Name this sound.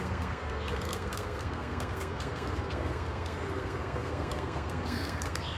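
train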